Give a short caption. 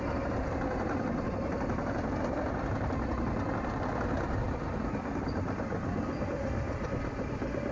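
CAT 953K track loader working: its diesel engine running steadily with a wavering drone and the dense clatter of its steel tracks.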